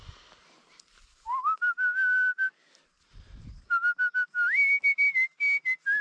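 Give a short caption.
A person whistling a few held notes.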